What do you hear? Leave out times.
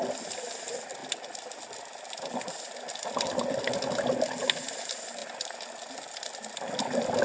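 Scuba diver's breathing through a regulator underwater.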